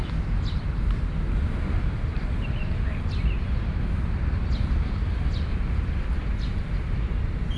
二二八和平公園, Kaoshiung City - in the Park
in the Park